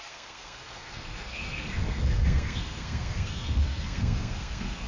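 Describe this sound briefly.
Rain with rumbles of thunder.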